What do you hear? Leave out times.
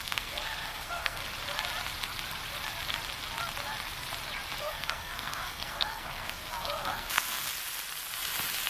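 Kale, carrots and venison heart frying in a pan over a campfire: a steady sizzle with occasional sharp pops.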